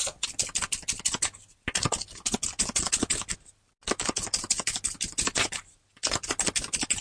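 A deck of tarot cards shuffled by hand: rapid papery flicks of cards slipping through the fingers, in four short bouts with brief pauses between.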